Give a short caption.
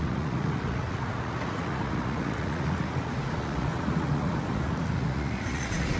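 Road traffic: a steady low engine hum.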